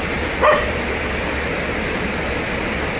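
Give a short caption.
A dog barking.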